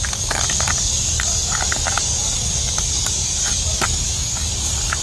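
Steady high-pitched insect chorus with scattered light clicks and taps.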